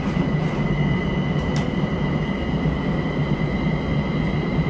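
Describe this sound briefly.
Steady running noise inside a Linimo HSST maglev car gliding along its guideway, with no wheel-on-rail noise since the car floats off the track.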